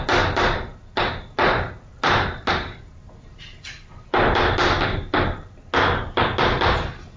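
Chalk tapping and scraping on a chalkboard as numbers and symbols are written: a run of sharp taps, with a pause of about a second and a half near the middle.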